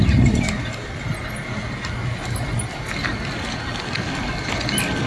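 Sandstorm wind buffeting the microphone of a moving e-bike: an uneven low rumble with a few faint ticks.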